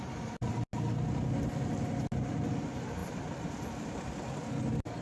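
Fishing boat's engine running with a steady drone, cut off abruptly for an instant a few times where the footage is edited.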